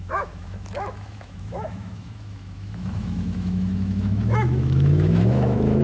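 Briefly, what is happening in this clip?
A 2016 Ram 1500's 5.7 Hemi V8 running through an aftermarket muffler kit, giving a throatier but tame exhaust note. It rumbles low as the truck rolls past.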